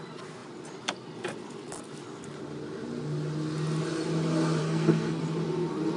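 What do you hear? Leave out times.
A motor vehicle's engine running.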